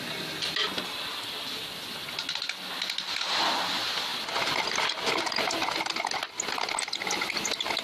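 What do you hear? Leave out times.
A rusted threaded part of an old Chaise Vega stationary engine being twisted loose by hand, with metal grating on metal: one sharp click.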